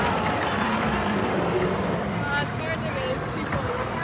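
Ride-on kiddie train running along its narrow rail track: a steady noise of the ride with a thin high whine over the first second and a half. Children's voices are faint beneath it.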